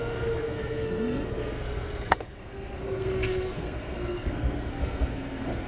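Steady low rumble of a moving vehicle, with faint tones drifting over it and one sharp click about two seconds in.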